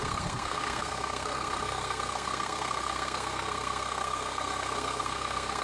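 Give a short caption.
A vehicle engine idling steadily.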